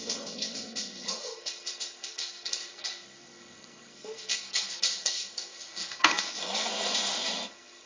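A domestic cat growling low from inside a plush cat-tree box, with scattered clicks and scrapes as it claws and bats at a plastic helmet. A sharp knock about five and a half seconds in is followed by a second of scuffling noise that cuts off just before the end.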